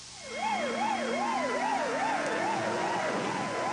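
Police car siren in a fast yelp, its pitch sweeping up and down about three times a second, starting after a moment of silence about half a second in.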